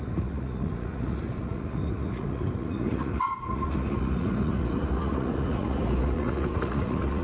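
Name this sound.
subway train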